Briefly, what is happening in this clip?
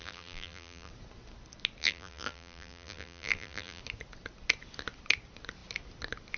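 Hair being combed and handled close to the microphone: a dense run of small, irregular crackles and clicks.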